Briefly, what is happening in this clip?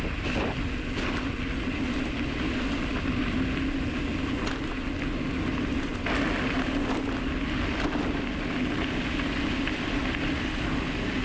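Wind rushing over the microphone at descent speed, with tyres rumbling over a dirt road and the scattered knocks of bumps.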